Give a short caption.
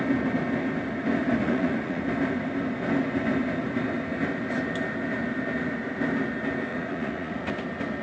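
Used gas furnace converted to propane running on a test fire with its burners lit, giving a steady whir and rush with a thin, steady high whine.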